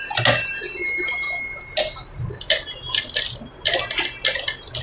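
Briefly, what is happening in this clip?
Black straight-stitch sewing machine running a short seam.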